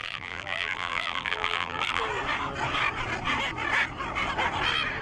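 A dense chorus of many short, overlapping animal cries, rising and falling in pitch without pause.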